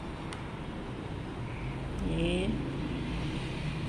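Steady low background rumble, like distant traffic or a running fan, with a brief faint voice about two seconds in.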